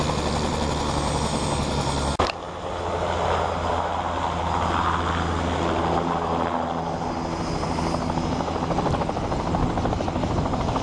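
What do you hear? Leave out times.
Bell 206 helicopter's turboshaft engine and rotor running on the ground: a steady, loud hum made of several even tones.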